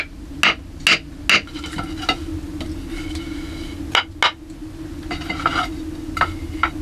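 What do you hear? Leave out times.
Hammering.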